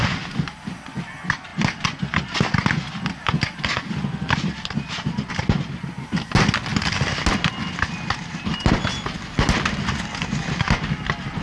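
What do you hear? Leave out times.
Scattered black-powder musket fire.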